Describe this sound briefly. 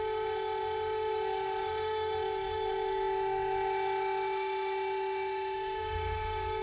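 Portuguese fire alarm siren sounding one loud, steady held tone that neither rises nor falls.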